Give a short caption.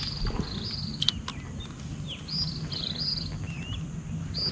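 Small birds chirping over a steady high insect drone.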